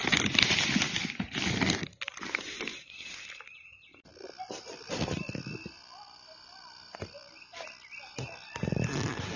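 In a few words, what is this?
potting soil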